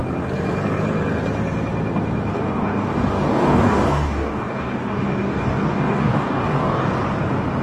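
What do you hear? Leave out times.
Street traffic heard from a moving bicycle: a steady wash of road noise.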